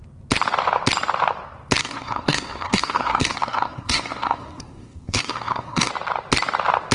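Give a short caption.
Suppressed Sig Sauer MPX-K 9mm fired semi-automatically in rapid fire.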